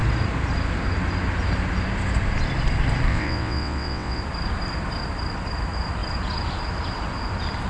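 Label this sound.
cricket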